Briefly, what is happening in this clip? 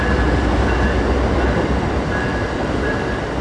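A passenger train passing.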